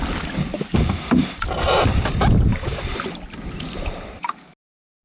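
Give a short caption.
Canoe being paddled down a creek: bouts of paddle strokes and splashing water, with a few sharp knocks, between short quiet pauses.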